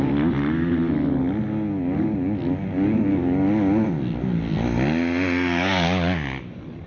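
KTM 350 enduro motorcycle's single-cylinder four-stroke engine revving up and down as the rider works the throttle over rough sand. It comes on loudest and highest just before it drops away, about six and a half seconds in.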